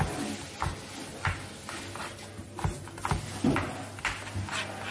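Crinkle-cutter blade chopping through carrots onto a plastic cutting board. It makes a series of sharp chops, roughly one every half to three-quarters of a second.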